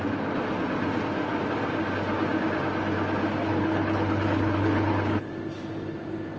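Overhead crane's electric drive humming steadily with a low tone. It cuts off abruptly about two-thirds of the way through, leaving a quieter background hum.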